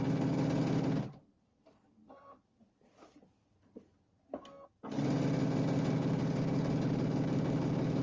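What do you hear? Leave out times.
Baby Lock Altair 2 computerized sewing machine stitching a seam on quilt fabric at a steady speed.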